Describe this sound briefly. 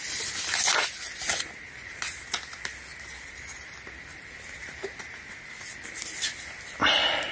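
Scissors nicking and scraping at the sealed edge of a small cardboard box: scattered small clicks and scrapes.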